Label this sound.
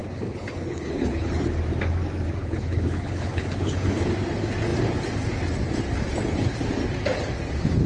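truck engine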